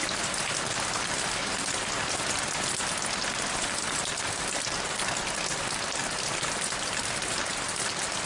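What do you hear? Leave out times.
Steady rain falling into a puddle: a dense patter of small drops, with a few louder single drops standing out now and then.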